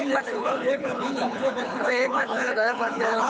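Speech only: several people talking at once, overlapping voices in a room.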